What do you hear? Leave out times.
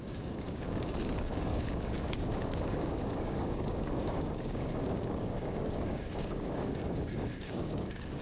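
Wind buffeting the action camera's microphone, mixed with mountain-bike tyres rumbling over the dirt trail while riding.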